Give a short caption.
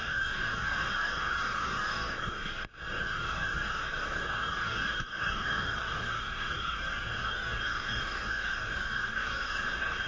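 Steady, loud helicopter cabin noise: turbine whine and rotor drone.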